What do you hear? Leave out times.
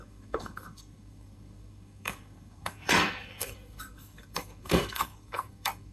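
Plastic clicks and knocks as RAM slot latches are pressed open and memory modules handled and pulled from a desktop motherboard: about seven sharp clicks scattered among softer taps and rustles.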